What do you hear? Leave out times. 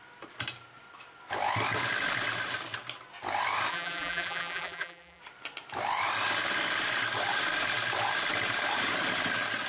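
Sewing machine stitching piping down along a neckline, running in three steady bursts with short pauses between, after a few light clicks.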